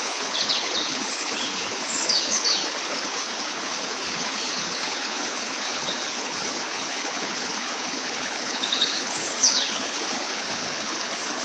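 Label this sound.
stream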